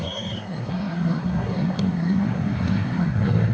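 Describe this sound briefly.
Motorboat engine running steadily, a low even hum.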